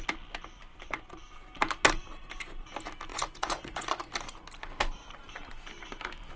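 Small precision screwdriver working tight screws out of a plastic action figure, with irregular clicks and taps of the metal tool against hard plastic and of the plastic parts being handled.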